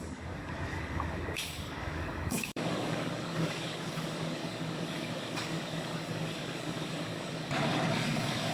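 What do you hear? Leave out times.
Sharp clicks from a hand-squeezed caulking gun's trigger and plunger rod as seam sealer is pushed out along body seams: a couple early.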